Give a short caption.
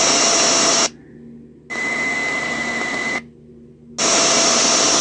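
Tecsun PL-880 receiver's speaker giving out radio static between stations while it is tuned: short bursts of hiss cut by silences as it mutes at each change.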